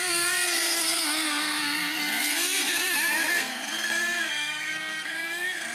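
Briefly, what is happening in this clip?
Small two-stroke nitro engines of radio-controlled cars, an HPI Savage X monster truck and an Ansmann Virus buggy, running hard with their pitch rising and falling as they accelerate and back off.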